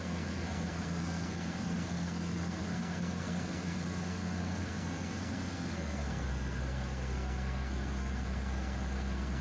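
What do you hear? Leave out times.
Diesel railcar running along the line, heard from on board: the steady hum of the engine and running gear.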